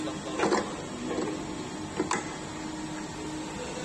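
Metal clinks and knocks as the clutch bell of a Honda PCX scooter's CVT is fitted onto its shaft: a quick cluster of knocks under a second in, then one sharper clank a little after two seconds, over a steady low hum.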